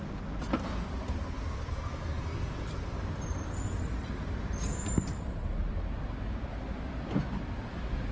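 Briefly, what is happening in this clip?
City street traffic: road vehicles running past.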